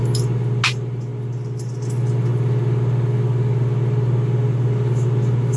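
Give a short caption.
Microwave oven running with a steady low hum while dishes and utensils clatter and click.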